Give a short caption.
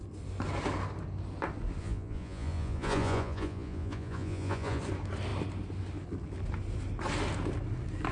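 Hands crumbling and squeezing dry sand-and-cement mix in a plastic tub: irregular gritty crunching and rustling.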